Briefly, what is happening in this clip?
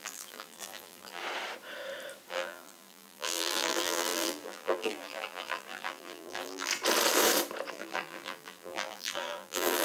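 Close-up eating sounds of a person eating soupy spicy instant noodles.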